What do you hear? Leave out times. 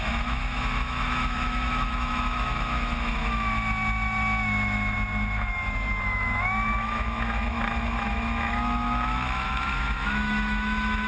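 Electric motor and propeller of a radio-controlled Cessna 185 floatplane model running with a whine whose pitch steps up and down as the throttle changes while it taxis on the water.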